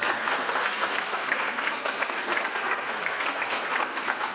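Audience applauding: many hands clapping in a dense, steady patter that starts suddenly, welcoming a guest introduced to the room.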